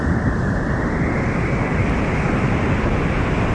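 Steady rushing of a Citywave standing-wave surf pool: water pumped continuously over the ramp and breaking into a stationary wave, heard close up.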